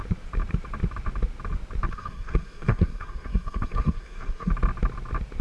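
Mountain bike rattling and knocking over a rough, rutted sandy dirt track, with many irregular clicks and low thumps as the wheels hit the bumps.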